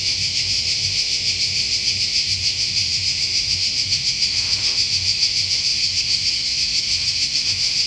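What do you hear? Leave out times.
Chorus of cicadas singing continuously in pine woodland: a dense, steady, high-pitched buzzing drone that never pauses or changes.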